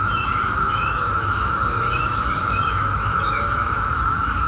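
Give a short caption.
Chorus of Brood X 17-year periodical cicadas: a steady, unbroken high hum. Short bird chirps sound over it throughout.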